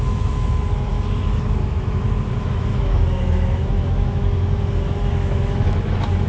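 Wheeled excavator's diesel engine and hydraulics running under work, a steady low drone with a thin hydraulic whine that wavers slightly in pitch midway.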